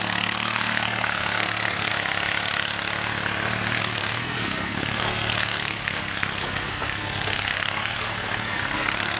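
ATV engine running steadily: a low even drone with a noisy hiss over it, no revving.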